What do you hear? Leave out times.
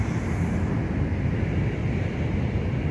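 Waterfall rushing through a narrow rock canyon, a loud, steady roar, with wind rumbling on the microphone.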